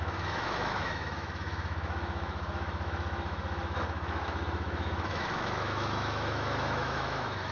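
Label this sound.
UTV engine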